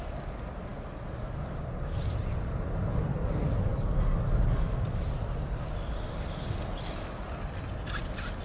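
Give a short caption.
Axial Ryft RC rock bouncer running on a 3S battery with its stock motor and ESC, its motor and drivetrain going steadily.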